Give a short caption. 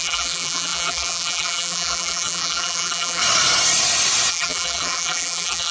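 Oxy-propane torch flame hissing steadily as it heats the corner of a steel plate before bending.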